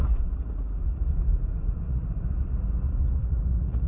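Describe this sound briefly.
Road and engine noise inside a moving car, picked up by a dashcam's microphone: a steady low rumble. A few sharp knocks cut through it.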